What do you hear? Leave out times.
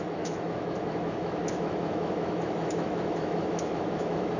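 Diesel-electric locomotive engine idling steadily with an even low drone, with scattered light ticks over it.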